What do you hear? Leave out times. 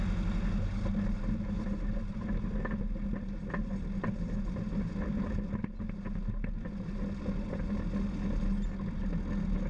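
Caterpillar D4 7U crawler dozer's four-cylinder diesel engine running steadily while pushing dirt, with clanking from the steel tracks and blade.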